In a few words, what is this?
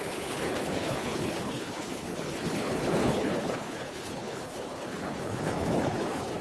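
wind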